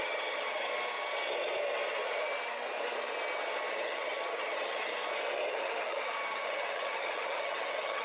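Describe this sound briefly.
Motorized 1:4 scale plastic Haynes flat-six boxer engine model running.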